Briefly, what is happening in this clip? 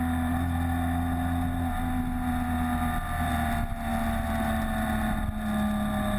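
BMW K75 motorcycle's three-cylinder engine running under way, heard from a windshield-mounted camera along with wind rush.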